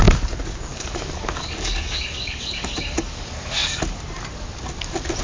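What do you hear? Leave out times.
Grackles flapping and scrabbling around a seed tray close to the microphone.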